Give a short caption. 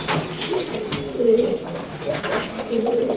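Many caged domestic pigeons cooing at once, a continuous overlapping chorus, with scattered sharp clicks and knocks.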